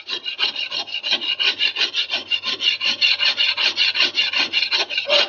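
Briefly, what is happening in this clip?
Steel blade of a small bolo being sharpened by hand.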